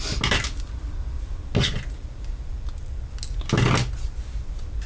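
Three short rustles of small die-cut paper pieces being handled, the last one the loudest.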